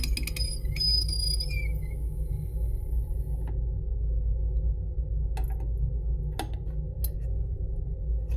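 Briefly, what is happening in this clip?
The butterfly disc of a Boeing 747-400ERF high pressure shutoff valve is worked by hand.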